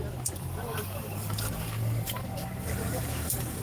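Steady low rumble of an engine running in the background, with two sharp clicks, about half a second in and again near the end.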